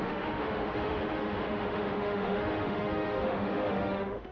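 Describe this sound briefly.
Piston engines of a propeller airliner running loud and steady, a dense rumble with several held engine tones, as it prepares to take off.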